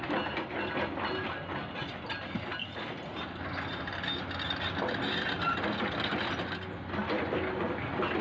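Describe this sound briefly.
Hidromek HMK 300 LC excavator working: its engine running under load while the steel bucket digs and scrapes through loose broken rock, the rocks clattering and knocking against it.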